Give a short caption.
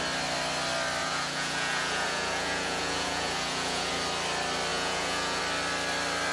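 Handheld rotary polisher running on a stainless steel tanker tank, its whine dipping and recovering several times as it is pressed into the metal and eased off, over a steady lower drone.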